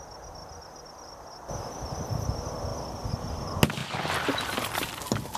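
A single sharp bang about three and a half seconds in from a homemade quarter-stick firecracker of about 40 grams of flash powder going off inside a porcelain toilet, followed by scattered clicks and crackle as the pieces come down. A steady high insect buzz runs before the bang.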